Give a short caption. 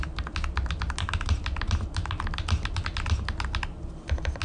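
Typing on a Vortex PC66 mechanical keyboard with lubed KTT Red Wine linear switches: a fast, continuous stream of deep, muted 'thock' keystrokes.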